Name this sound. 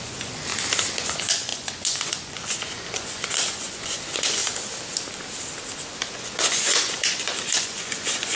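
paper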